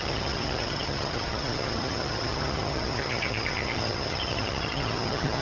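A steady high-pitched insect drone, with short rapid pulsing trills three times; low thumps come in near the end.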